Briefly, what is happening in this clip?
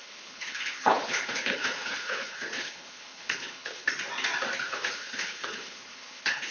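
An egg being beaten into melted lard, water and vinegar in a small bowl.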